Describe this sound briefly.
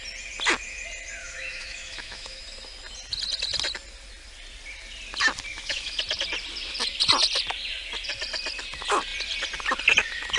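Small forest songbirds singing and chirping throughout, with scattered short sharp calls or clicks.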